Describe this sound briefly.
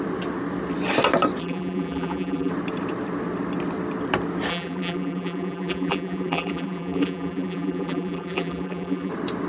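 A cooked crab being pulled apart by hand: scattered small clicks and cracks of shell, with two louder scrapes of dishware, over a steady low hum.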